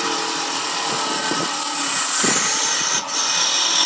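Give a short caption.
Turning tool cutting the surface of a spinning wooden vase on a wood lathe: a continuous scraping hiss as shavings peel off, broken by frequent small clicks.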